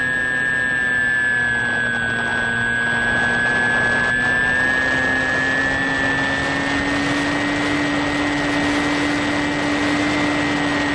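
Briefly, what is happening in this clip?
Brushless electric motor and pusher propeller of a HobbyKing Sky Eye FPV plane, heard from the onboard camera in flight: a steady whine over air noise.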